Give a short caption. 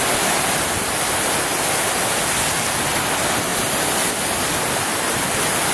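Lake Superior waves breaking and splashing over a rocky shoreline, a continuous wash of surf, with wind blowing across the microphone.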